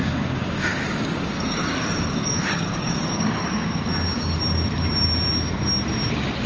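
Street traffic noise: a steady rumble of road vehicles, with a thin high steady whine in the middle that fades out near the end.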